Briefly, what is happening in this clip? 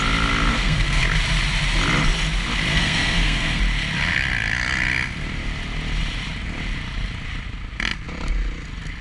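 Dirt bike engine heard from the bike itself, revving up and falling back again and again as the rider accelerates and brakes around a motocross track, over a steady low rumble of wind on the microphone.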